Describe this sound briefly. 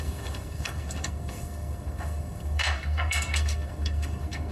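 Scattered light metal clicks and ticks as a forklift hand brake lever is handled and fitted to its mounting bracket.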